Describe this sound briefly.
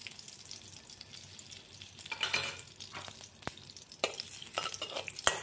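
Ghee melting and sizzling softly in a hot metal wok.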